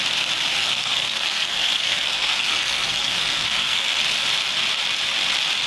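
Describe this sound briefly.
Heavy downpour falling on a car's roof and windshield, heard from inside the car as a steady, loud hiss.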